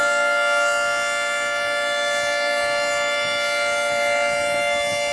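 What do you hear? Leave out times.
Federal Signal 3T22A three-tone rotating civil defense siren sounding a steady, loud chord at full speed during a test. The pitch holds constant while the loudness swells and dips gently as the horns rotate.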